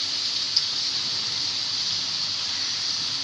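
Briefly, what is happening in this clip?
Wontons deep-frying in hot oil in a wok: a steady sizzle with a few sharp crackles.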